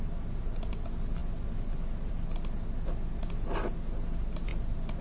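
Several soft, scattered clicks from working a computer, over a faint steady low hum.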